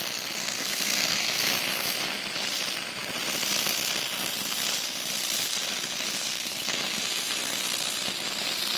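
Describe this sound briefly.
Stick-welding arc of a 6010 electrode run on AC: a steady, harsh crackle and sizzle, throwing heavy spatter as the rod blows metal out of the molten pool.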